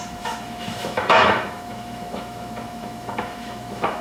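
Screwdriver and screw knocking against a ceiling fan's metal motor housing while a blade screw is started: one loud clank with a short ring a little over a second in, and a few lighter clicks.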